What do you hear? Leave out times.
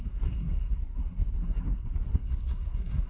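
Wind buffeting the microphone over the rumble and rattle of a small electric race kart driving on asphalt, recorded from a camera mounted on the kart.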